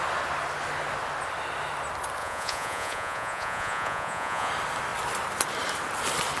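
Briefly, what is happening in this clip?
Footsteps crunching on dry twigs and forest litter.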